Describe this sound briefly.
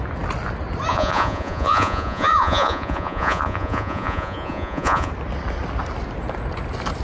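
Footsteps on a gravel forest path, with voices talking indistinctly over them.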